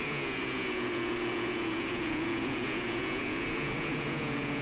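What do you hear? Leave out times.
Syma X5C quadcopter's four small electric motors and propellers whining steadily, close to the onboard camera.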